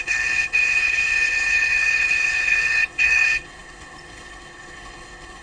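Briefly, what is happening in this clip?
Underwater hockey referee's underwater buzzer sounding a steady high tone, heard underwater, signalling a stop in play.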